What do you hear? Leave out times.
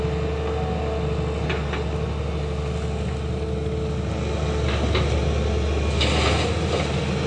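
Hyundai crawler excavator's diesel engine running steadily as it digs soil, with a steady whine over the engine rumble. A few sharp knocks and scrapes of the bucket in the dirt come through at intervals.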